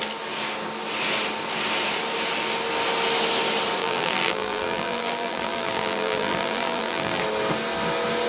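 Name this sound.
vacuum cleaner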